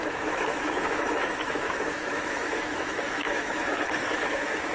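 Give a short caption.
Bicycle rolling along a gravel forest path: steady tyre and drivetrain noise with occasional sharp rattles over bumps.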